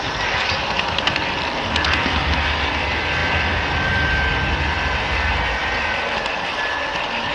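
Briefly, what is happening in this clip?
HO-scale model train running on the layout track.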